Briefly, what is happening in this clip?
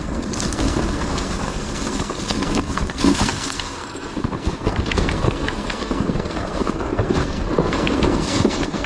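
Mountain bike running over a rough, stony trail: a steady clatter of tyres on rocks and gravel, with irregular knocks and rattles from the bike.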